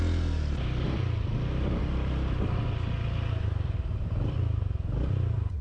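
Honda Beat FI 110cc scooter's single-cylinder engine running steadily under way, with road and wind noise.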